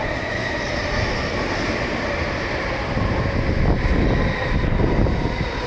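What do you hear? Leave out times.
N700S Shinkansen train pulling into the station alongside the platform, a steady rumble of the cars rolling by under an electric whine that falls slowly in pitch as the train slows to stop.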